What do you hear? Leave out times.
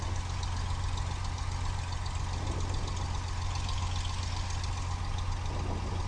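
Cessna 172's piston engine and propeller running at low taxi power, heard from inside the cabin: a steady low drone.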